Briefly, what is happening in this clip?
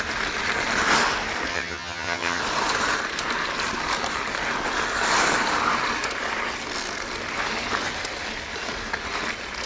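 Mountain bike rolling over a rocky dirt trail: steady tyre noise with frequent small rattles and knocks from the bumps, and wind across the microphone.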